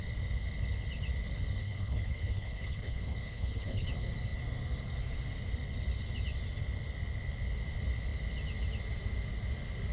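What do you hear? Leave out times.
Insects.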